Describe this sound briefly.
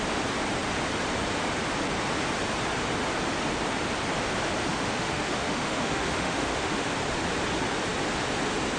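Li Phi waterfall on the Mekong: a big volume of whitewater pouring through rock channels, heard as a steady, even rushing noise.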